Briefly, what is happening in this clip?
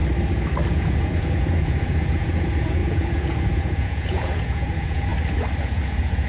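Boat's outboard motor idling steadily with a low, even rumble.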